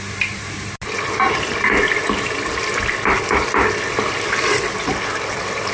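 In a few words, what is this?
cooking pot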